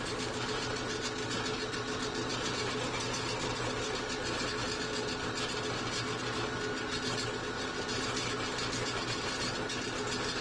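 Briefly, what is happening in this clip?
Motorized meat grinder running steadily while it grinds raw pork, an even mechanical hum with a light rattle.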